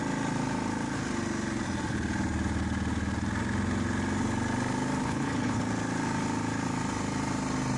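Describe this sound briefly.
2008 Arctic Cat 650 H1 4x4 ATV's single-cylinder four-stroke engine running under way, its pitch rising and falling a few times with the throttle.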